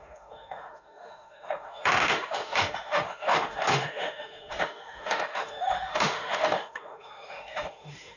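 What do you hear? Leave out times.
Irregular clicks, knocks and rattles of hands handling the plastic drain tray and metal parts beneath a refrigerator, in two busy stretches with a quieter lull in between.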